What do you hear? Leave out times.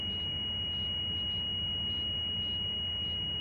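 Bus's low-air-pressure warning buzzer sounding one steady high tone over the engine running at high idle: the brake air pressure is still below about 70 psi while the compressor builds it back up.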